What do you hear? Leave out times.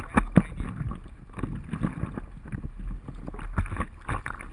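Paddle strokes and river water splashing and knocking against a stand-up paddleboard, heard close on a camera mounted on the board, with irregular thumps and wind buffeting the microphone.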